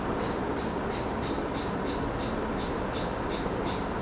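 Steady room noise with a regular, faint high ticking, about three ticks a second, from some machine running in the room.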